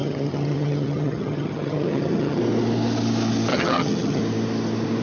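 A motor engine running with a steady low drone, its pitch dropping slightly about a second in, with a brief higher sound near the end.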